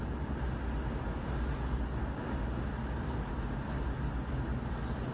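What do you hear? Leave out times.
Steady road and engine noise heard inside the cabin of a car driving at highway speed.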